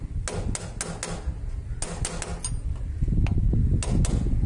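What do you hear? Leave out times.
Steel rod struck with light blows against the magnet coil (stator) plate of a Hero Honda Passion Plus engine: short bursts of several quick ringing metallic taps, about ten bursts with pauses between. The plate is being seated into the crankcase so that its O-ring seals against the engine oil leak.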